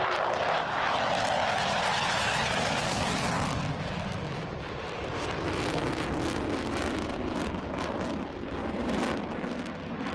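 F-15 fighter jet's twin turbofan engines, loud, as the jet flies low past and pulls up into a steep climb. The rushing jet noise falls slowly in pitch as it passes and climbs away.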